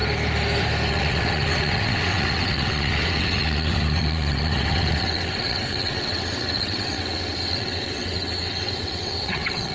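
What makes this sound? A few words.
light aircraft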